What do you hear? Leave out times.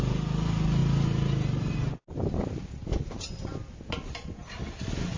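Motorcycle engine running steadily.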